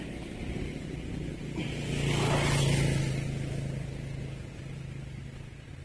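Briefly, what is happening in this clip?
Road traffic passing.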